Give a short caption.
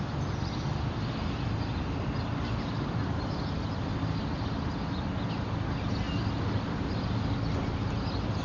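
Suburban subdivision ambience: a steady low rumble with a few faint, scattered high chirps, likely birds.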